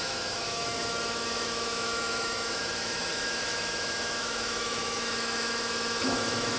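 Gardner 2H30-30 double disc grinder running with a steady electric hum. About six seconds in, a button on its control panel switches on the part-carrier rotation and a lower drone joins the hum.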